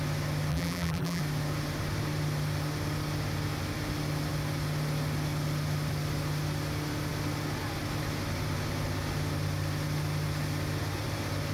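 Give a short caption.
Boat engine running steadily under way, a constant low hum over a steady rushing noise.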